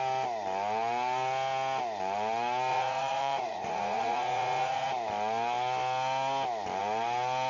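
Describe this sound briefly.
Stihl 070 two-stroke chainsaw ripping a log lengthwise under full throttle.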